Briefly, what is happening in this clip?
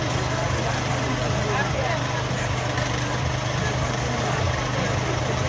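A small engine runs steadily under the chatter of market voices, with short knocks of a butcher's knife cutting meat on a wooden block.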